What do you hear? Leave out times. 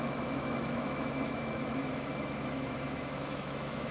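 Diesel bus engines running at idle, a steady hum, with buses moving in the bus station.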